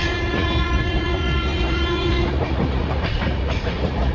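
Train horn sounding as one steady, held tone that stops about two and a half seconds in, over the continuous rumble and wheel clatter of the moving train.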